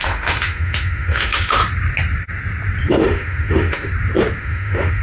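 Clear plastic snack wrapper crinkling and tearing as it is worked open by hand: faint scattered crackles with a few louder rustles.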